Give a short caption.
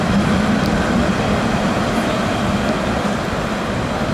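Electric low-floor tram passing close by on street track: a steady low running noise of wheels and motors, with a faint steady high whine, amid city traffic.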